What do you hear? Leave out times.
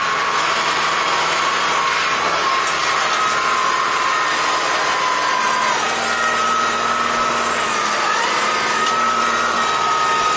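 Kubota M5140 tractor's diesel engine running steadily while dragging a box blade over dirt, its pitch dipping and recovering several times as the load comes on and eases off.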